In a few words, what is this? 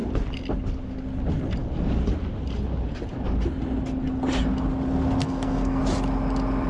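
boat engine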